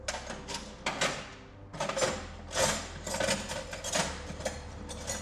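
Hand tools and metal engine parts clinking and knocking in a quick, irregular run of clicks and knocks that stops about a second before the end, over a steady low hum.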